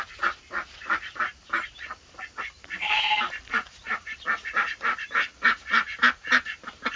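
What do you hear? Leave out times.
Farmyard poultry calling.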